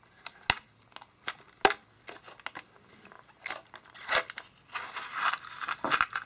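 Thin clear plastic blister tray crackling and clicking as it is flexed and handled: scattered sharp clicks at first, then denser crinkling over the last couple of seconds.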